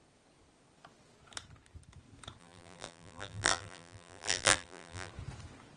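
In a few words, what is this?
clicks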